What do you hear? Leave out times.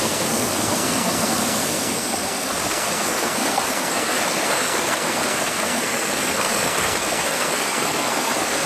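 Small rocky forest stream cascading and running over stones: a steady rush of water.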